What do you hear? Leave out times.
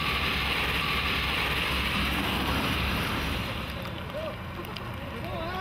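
Road traffic passing close by on a highway.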